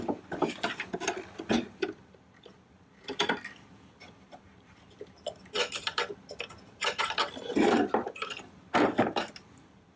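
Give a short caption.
Plastic housing and small metal parts of a Toro Power Shovel electric snow shovel being handled during disassembly: irregular clicks, knocks and rattles.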